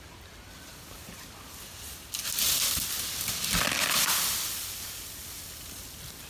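An elephant going down into dense undergrowth: crackling and crushing of branches and leaves, rising to a heavy thud of its body hitting the ground about four seconds in, then dying away.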